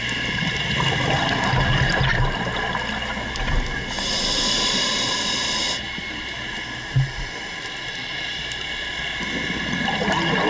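Scuba breathing heard underwater. A regulator inhale hisses for about two seconds, starting about three and a half seconds in, and exhaled bubbles gurgle near the start and again near the end, over a steady faint hum of tones.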